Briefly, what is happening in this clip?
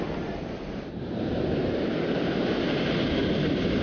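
Ocean surf breaking and washing up a sandy beach, with wind buffeting the microphone.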